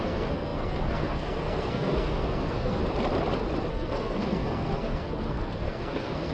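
Calm sea washing against shoreline rocks, a steady rush of water.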